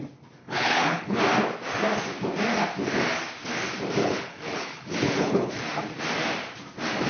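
Rhythmic rasping strokes, about two a second, starting a moment in: a rough back-and-forth scraping like hand sawing or rubbing.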